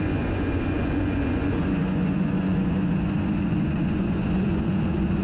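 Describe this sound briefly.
Yamaha R1M crossplane inline-four engine running steadily under way.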